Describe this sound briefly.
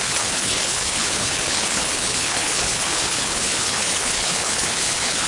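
Steady rush of wind and hiss on the microphone of a small camera mounted under the wing of an RC model plane in flight, with no motor tone standing out.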